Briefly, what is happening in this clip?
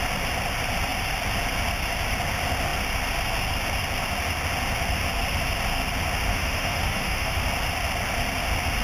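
Single-engine light aircraft's engine and propeller running steadily on final approach, mixed with rushing airflow over a camera mounted under the wing. A constant, unchanging noise.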